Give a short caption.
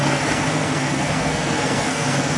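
Class 55 Deltic locomotive with twin Napier Deltic two-stroke diesel engines running under power as it hauls its train past, a steady, even engine note, with the coaches rolling by on the track.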